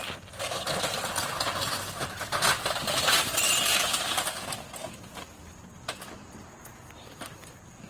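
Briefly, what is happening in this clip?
A deer caught in a soccer net thrashing and dragging the net and its goal poles over pavement and dirt: repeated scraping and clattering.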